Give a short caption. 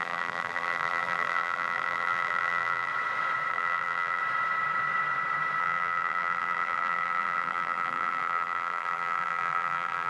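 HO scale model Southern Pacific F-unit diesel locomotives running past on the layout track, giving a steady high-pitched hum from the running train.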